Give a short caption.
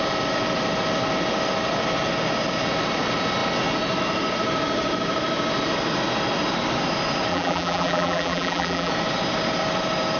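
Helicopter engine and rotor noise heard from inside the cabin in steady flight: an even, unbroken din with a steady high whine over it.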